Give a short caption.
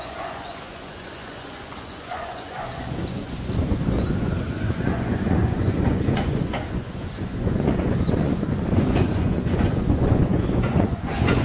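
Small birds chirping over and over in short high notes.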